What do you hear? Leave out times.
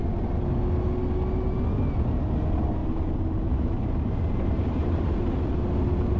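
Camaro ZL1 1LE's supercharged 6.2-litre V8 at full throttle on a race track, its pitch climbing slowly several times and dropping back with the shifts and braking, over a steady rush of wind and road noise.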